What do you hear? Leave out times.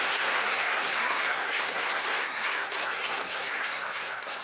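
Audience applauding steadily.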